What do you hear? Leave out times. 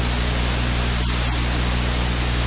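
Steady hiss of recording noise with a low electrical hum underneath, unchanging throughout.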